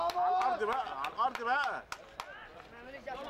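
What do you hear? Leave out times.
Loud shouting voices of players or people at the pitch side during football play.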